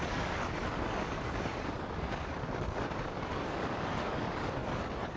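Wind rushing across a phone microphone at the open window of a moving van, over tyre and road noise: a loud, steady rush.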